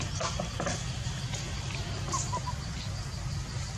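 Outdoor ambience: a steady low rumble, two short sharp clicks within the first second, and a few faint, short chirps about halfway through.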